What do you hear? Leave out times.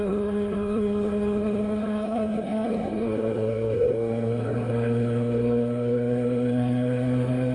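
Honda CRX race car's engine heard from inside the cockpit, pulling hard at high revs with its pitch climbing slowly.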